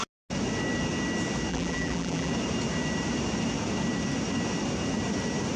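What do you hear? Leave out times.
Pratt & Whitney PW1100G geared turbofan engines of an Airbus A320neo running at taxi idle, a steady drone with a whine.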